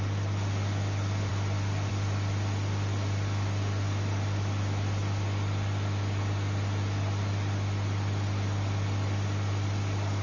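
Aquarium equipment humming steadily: one even, low hum under a constant hiss, with no change throughout.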